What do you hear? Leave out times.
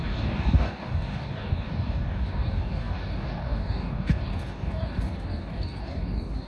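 Freight train rolling across flange-bearing frog railroad diamonds, its wheels clattering over the crossing.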